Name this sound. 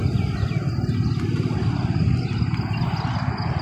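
insect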